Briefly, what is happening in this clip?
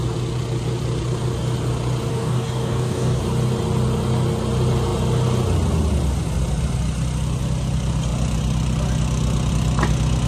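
Engine of a Wood-Mizer LT28 portable band sawmill running fast.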